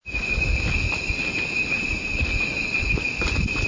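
After a brief silence, a steady high-pitched insect drone from the rainforest, with irregular soft thuds of footsteps on a forest trail.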